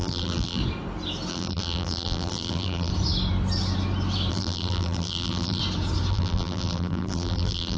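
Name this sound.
birds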